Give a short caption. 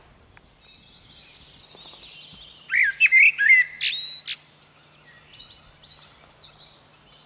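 Common blackbird (Turdus merula) singing.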